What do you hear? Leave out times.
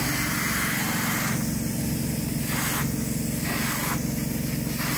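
Truck-mounted carpet-cleaning extractor running, its vacuum drawing air and water through an upholstery wand pulled across microfiber cushions.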